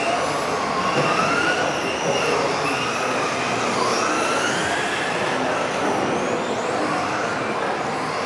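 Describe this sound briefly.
Several electric RC touring cars racing together, their motors whining and gliding up and down in pitch as they accelerate and slow through the corners.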